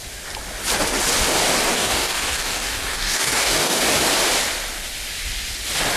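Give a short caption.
Small sea waves washing onto a beach.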